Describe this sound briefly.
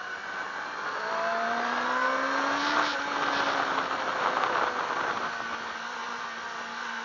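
Yamaha R6's inline-four engine heard onboard at speed on a racetrack, with wind rushing over the microphone. The revs climb and drop through the gears.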